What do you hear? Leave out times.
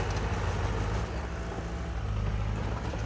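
Shantui DH17C2 bulldozer's diesel engine running steadily under load while pushing rock fill. There are occasional short high squeaks and knocks from the machine.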